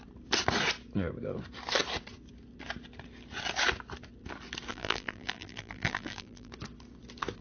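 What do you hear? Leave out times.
The card backing of a plastic blister pack of trading cards being torn and peeled open by hand, in repeated bursts of tearing and crinkling.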